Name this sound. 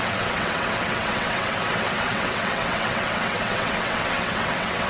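noise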